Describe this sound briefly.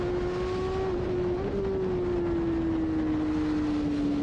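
Kawasaki Ninja ZX-10R's inline-four engine pulling through the gears under way.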